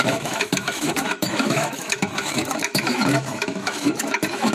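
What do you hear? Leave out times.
Long metal paddle stirring thick milk kheer in a large aluminium deg, scraping and knocking against the pot in a quick, rhythmic clatter.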